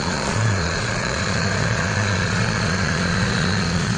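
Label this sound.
engine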